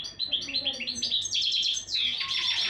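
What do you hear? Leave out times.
Caged European goldfinch singing: quick twittering runs of high, liquid notes.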